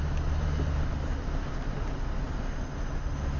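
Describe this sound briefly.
Heavy truck's diesel engine running under way, heard from inside the cab as a steady low drone over road noise. Its pitch steps up and down and it dips briefly several times.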